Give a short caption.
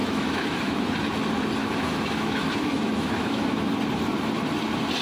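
Portable concrete mixer with a hoist lift running steadily on its engine, the drum turning, with a few faint short clatters now and then.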